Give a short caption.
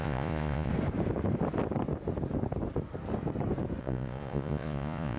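A military Humvee's engine droning steadily as it drives, heard from the open gunner's turret, with wind on the microphone and scattered knocks and rattles from the vehicle.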